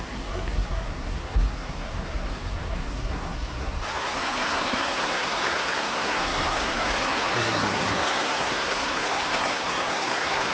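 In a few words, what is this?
stream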